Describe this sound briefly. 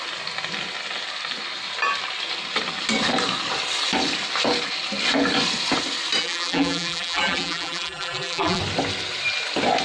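Chicken curry frying in a metal kadai with a steady sizzle, while a flat metal spatula stirs and scrapes it. Irregular clinks and scrapes of metal on the pan run throughout.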